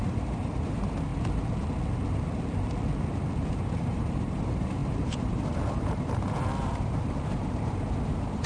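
Airliner cabin noise during the descent to landing: a steady low roar of the jet engines and rushing air. A few faint clicks are heard over it.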